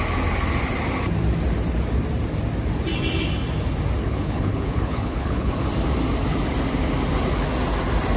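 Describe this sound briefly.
City buses running in street traffic, their engines droning low with road noise.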